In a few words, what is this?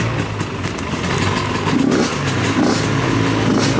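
motorcycle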